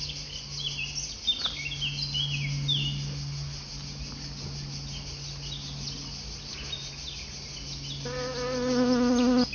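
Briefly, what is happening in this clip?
Bees buzzing at flowers.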